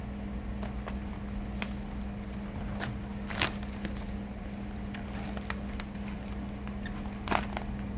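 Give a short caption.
Plastic film being handled and peeled off a black plastic momo tray, crackling and crinkling in scattered sharp clicks, over a steady low hum.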